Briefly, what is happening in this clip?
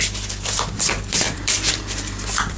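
A deck of oracle cards being shuffled by hand: quick, irregular riffling clicks of the cards slipping past each other.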